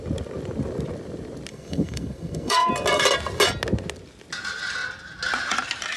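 Eggs boiling in water in an aluminium pan over a wood fire: bubbling, with light clinks and knocks of the eggs against each other and the pan. A brief louder pitched sound comes about two and a half seconds in.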